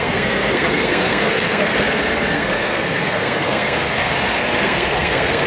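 Model trains rolling along their track on a show layout, a steady rumble of wheels on rail as a freight train with a caboose and a streamlined passenger train pass close by.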